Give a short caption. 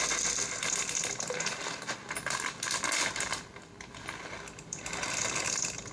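Black peppercorns poured from a plastic packet into a glass jar.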